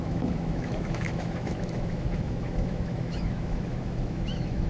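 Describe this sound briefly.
Kayak being paddled on calm water, the paddle dipping and dripping, over a steady low hum.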